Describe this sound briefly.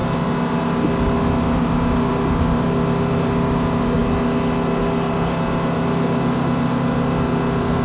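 Steady noise of aircraft turbine machinery around a B-52 bomber, with a constant hum.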